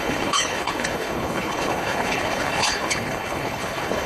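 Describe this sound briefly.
Household items being handled and put away.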